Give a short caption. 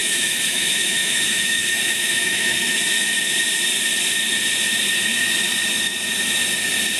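F-16 fighter's jet engine running steadily while parked for pre-flight ground checks: a high, even whine over a loud rush of noise, unchanging in pitch and level.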